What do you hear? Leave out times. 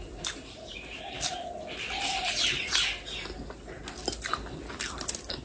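Close-miked eating sounds of a woman eating biryani and curry by hand: sharp mouth clicks and smacks as she chews.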